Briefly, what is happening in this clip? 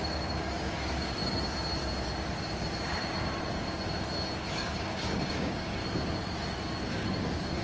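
Locomotives standing and idling.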